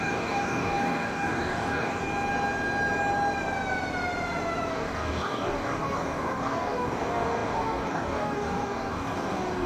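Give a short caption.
Fire engine siren holding one steady high tone.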